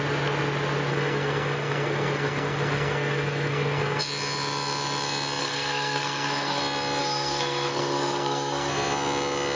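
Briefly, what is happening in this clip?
Table saw with a dado blade stack starting up and running steadily.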